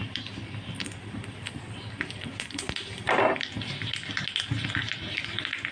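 Mustard seeds popping and crackling in hot oil in a small tadka (tempering) pan, with a dried red chilli and curry leaves frying beside them. The pops come much thicker from about three and a half seconds in, as the tempering comes close to ready.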